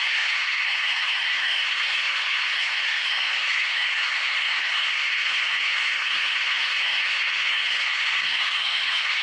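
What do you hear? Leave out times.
HO scale Atlas Alco RS-11 model diesel locomotive with a TCS WOW sound decoder running with a boxcar in tow: a steady mechanical rattle and clatter from its drive and wheels on the track, mixed with the decoder's diesel engine sound from a small speaker.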